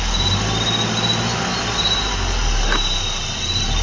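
Night insects, crickets among them, chirping in a repeating pattern over the steady low hum of an idling vehicle engine, with a single brief click about three seconds in.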